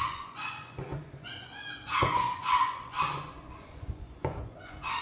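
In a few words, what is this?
dog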